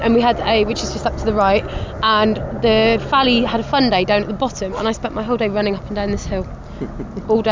Walk Three: Running up the hill
Plymouth, UK, 4 October 2010, 16:10